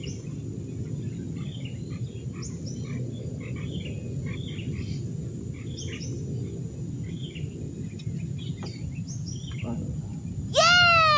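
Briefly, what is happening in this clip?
Birds chirping in short scattered calls over a steady low rumble.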